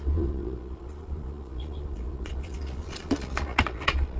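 Light plastic clicks and taps as a white plastic motion-sensor LED light bar is handled and pressed up onto its adhesive mounts, a few isolated ones early and a cluster of them about two to four seconds in.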